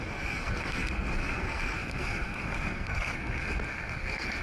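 Whitewater surf rushing and splashing around a bodyboard, heard close to the water surface as a steady hiss with small splashes from a hand paddling.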